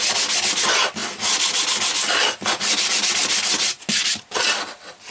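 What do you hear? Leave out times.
Pine picture frames being hand-sanded with a sanding sponge, a scratchy rubbing.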